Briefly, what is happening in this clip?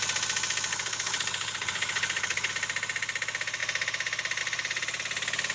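Portable engine-driven water pump running after priming, with water gushing from its outlet; the pump is delivering water.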